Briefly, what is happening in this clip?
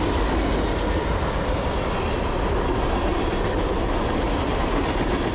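Loaded freight cars of a trash train rolling past: a loud, steady rumble and rattle of steel wheels on rail, with some clickety-clack and a faint steady ring from the wheels.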